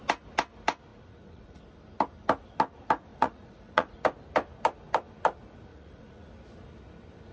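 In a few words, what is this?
hammer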